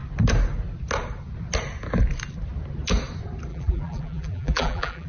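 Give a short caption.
Thick foam-bead slime squished and poked by fingers, giving a dozen or so sharp, irregular clicks and pops.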